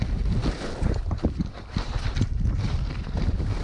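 Wind buffeting the camera microphone during a fast downhill ski run, a heavy, uneven low rumble, with skis scraping and chattering over packed, choppy snow.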